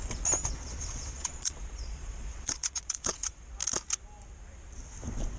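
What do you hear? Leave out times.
Airsoft rifle firing sharp, snappy shots: a couple of single shots.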